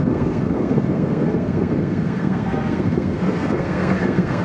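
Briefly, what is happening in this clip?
Diesel engines of a Vögele Super 1800-2 asphalt paver and a Mercedes tipper semi-truck running steadily while the truck's raised trailer tips asphalt into the paver.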